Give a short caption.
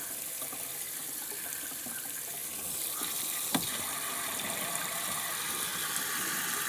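Water running steadily from a kitchen faucet into the sink and splashing over a small die-cast toy car, with a few brief knocks.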